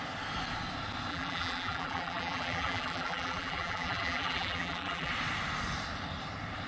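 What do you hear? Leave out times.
Case IH Axial-Flow combine running under load while harvesting wheat: a steady engine and threshing-machinery hum with a rushing noise.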